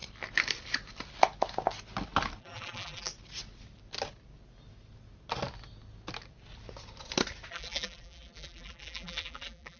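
Irregular rustling, crinkling and light clicks of gloved hands handling paint containers and their lids.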